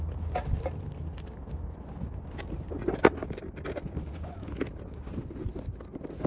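Scattered light clicks and metallic clinks of hand tools, screws and scooter parts being handled, sped up fourfold; the sharpest clink comes about three seconds in.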